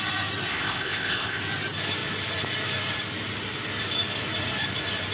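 Handheld electric rotary tool running with an abrasive drum, grinding the edge of a small PVC disc to size. The tool stops near the end.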